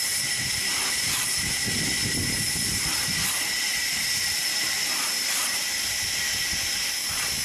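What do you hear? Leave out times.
Long two-man hand saw rasping back and forth through a big rain tree log in repeated strokes, over a steady hiss.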